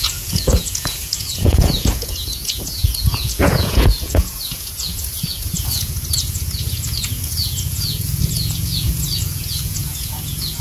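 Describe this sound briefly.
Puppies eating from a metal bowl: wet lapping and chewing with small clicks against the bowl, and a few louder knocks.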